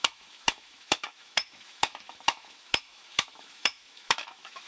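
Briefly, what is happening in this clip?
Hand hammer beating a red-hot iron pan blank on a stone boulder used as an anvil.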